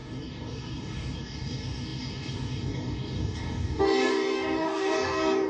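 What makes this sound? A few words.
train horn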